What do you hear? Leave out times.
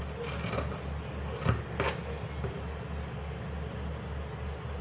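Scissors cutting through folded cotton fabric along a marked line, the blades closing in a few distinct snips.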